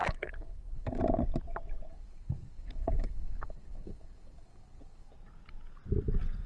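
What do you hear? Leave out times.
Pool water splashing and gurgling against a camera held at and just under the surface.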